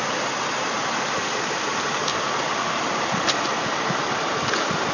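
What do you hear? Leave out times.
Car engine idling with a steady low hum under outdoor air noise.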